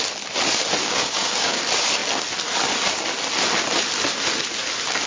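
A jumbo 2.5-gallon Ziploc slider bag holding a pork belly and dry rub, tossed and kneaded by gloved hands: the plastic crinkles and rustles continuously in fine crackles as the rub is worked over the meat.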